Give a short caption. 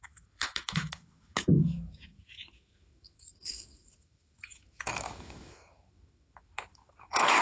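Hands handling small plastic novelty cases and tipping beads and glitter into a glass tray of slime. A few sharp clicks and a knock come first.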